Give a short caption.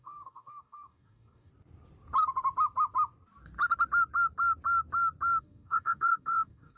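Zebra doves (perkutut) singing in full voice.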